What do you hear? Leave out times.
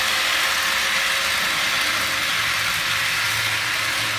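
HO-scale model electric locomotive (Roco SNCF BB 15000) pulling a train of four-axle freight wagons along the layout's track: a steady whir of wheels rolling on the rails with a faint motor hum.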